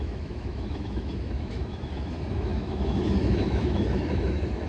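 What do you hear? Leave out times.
Freight cars, boxcars and tank cars, rolling past at close range with their steel wheels running on the rails. The sound is steady.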